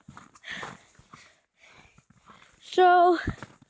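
Footsteps crunching on packed snow, then a short wordless vocal sound from a boy about three seconds in, followed by a soft thud.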